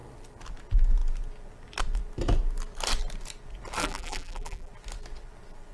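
Foil trading-card pack wrapper being torn open and crinkled: a series of sharp crackling rustles, with a dull bump of handling about half a second in.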